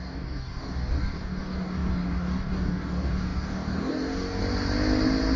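Dirt bike engine running while riding a dirt trail, with a low thump just after the start. About three and a half seconds in, the throttle opens and the engine note rises.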